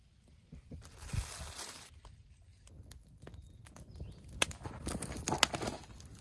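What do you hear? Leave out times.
Camp breakfast being cooked: food crackling and sizzling in a pan.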